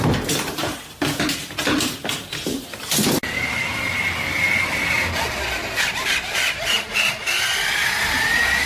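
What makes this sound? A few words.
toy car motor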